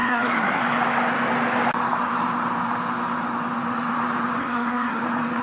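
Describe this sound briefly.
Steady roadside background noise: an even hiss with a low, steady hum running under it.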